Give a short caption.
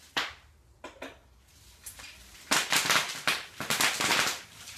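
Bubble wrap popping in rapid-fire runs under the wheels of a roughly 300-pound electric wheelchair, like a machine gun or a string of firecrackers.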